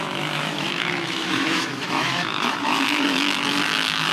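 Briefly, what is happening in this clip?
Several motocross dirt bike engines revving and easing off as riders work round the track, the pitch rising and falling again and again.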